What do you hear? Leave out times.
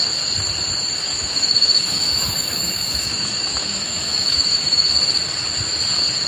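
A chorus of crickets trilling steadily at two high pitches, with faint rustling of hands and clothing close by.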